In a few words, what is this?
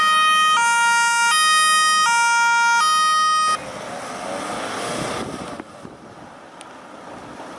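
siren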